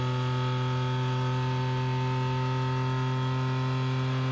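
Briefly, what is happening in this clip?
Renault Twingo Cup race car's engine heard from inside the cockpit, running at steady high revs at speed.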